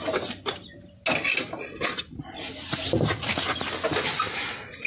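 A few light metallic clicks and taps of a spanner on a tractor rear wheel's nuts as they are loosened by hand.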